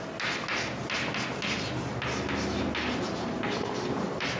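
Writing: a dozen or so short, irregular scratchy strokes of a pen on a writing surface, as a reaction product is written out.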